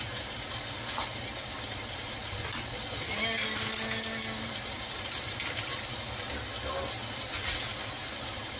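Wooden spoon stirring and scraping ground beef in a frying pan, then a few sharp clicks and knocks, over a steady low hum.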